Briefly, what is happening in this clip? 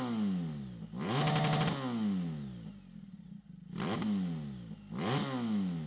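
2019 BMW R 1250 GS boxer-twin engine revved repeatedly at standstill through aftermarket Dominator silencers: an HP7.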